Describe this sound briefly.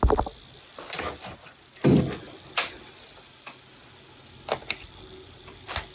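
Scattered clicks, taps and knocks from hands handling tools and cables.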